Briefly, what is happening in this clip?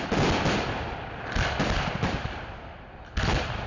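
Dense barrage of aerial firework shells bursting, the bangs overlapping almost without a break.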